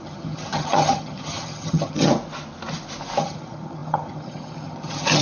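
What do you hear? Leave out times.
Kitchen knife knocking and tapping on a plastic cutting board: a scatter of sharp single knocks.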